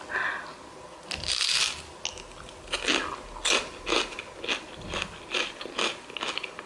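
Biting into a crispbread topped with egg salad, with a loud crunching bite about one and a half seconds in, then crunchy chewing at about two chews a second.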